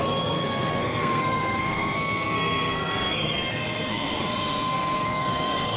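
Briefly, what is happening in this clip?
Electric brushless motor and propeller of an FMS PA-18 Super Cub RC model plane whining in flight.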